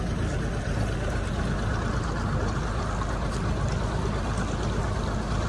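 Small boat under way at low speed: a steady low rumble with a rush of water.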